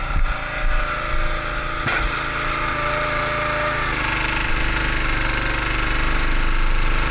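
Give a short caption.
Stihl MS261 two-stroke chainsaw cutting through an oak log, its engine speed dipping and recovering again and again under load.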